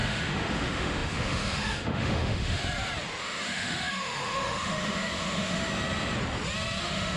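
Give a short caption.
Supermoto motorcycle engine revving, its pitch rising and falling again and again with the throttle, with wind rumbling on the microphone.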